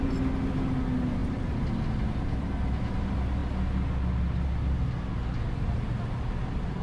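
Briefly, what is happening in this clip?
Ikarus EAG E94 city bus heard from inside its passenger cabin while driving: a steady low engine and road rumble.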